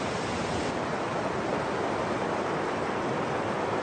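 Steady rush of river white water tumbling over rocks in rapids.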